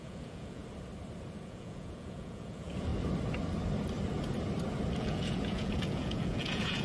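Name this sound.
ocean surf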